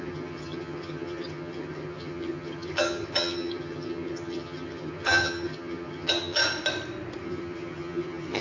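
A metal utensil clinking against a glass baking dish while stirring macaroni in béchamel sauce: scattered sharp, ringing clinks, with a quicker run of them near the end. A steady low hum runs underneath.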